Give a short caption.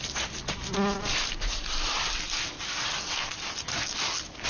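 Bare hands pressing and patting wet adobe mud on gritty ground: scattered soft crackles and clicks of grit.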